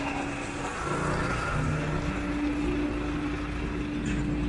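Street traffic: motor vehicles running, with a steady hum and low rumble throughout.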